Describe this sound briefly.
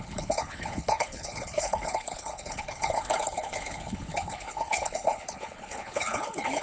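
Metal wheelbarrow rattling and clanking as it is pushed over a bumpy dirt track, an irregular run of clicks and knocks.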